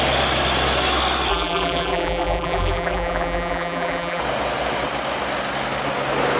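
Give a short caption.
Highway traffic on a climb: truck engines drone steadily under load while vehicles and motorcycles pass one after another.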